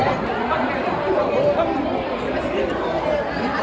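Chatter of a packed school cafeteria: many students' voices overlapping in a steady din, with no single voice standing out.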